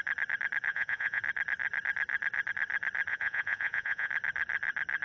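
A toad giving its advertisement call, a loud, rapid, unbroken pulsed trill with its vocal sac inflated.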